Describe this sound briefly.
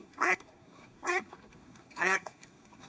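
Duck quacking over and over.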